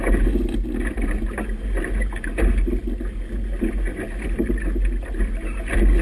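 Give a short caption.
Wind buffeting the microphone of a camera mounted low on a boat, a heavy rumble that rises and falls in gusts, with choppy river waves slapping and splashing against the hull.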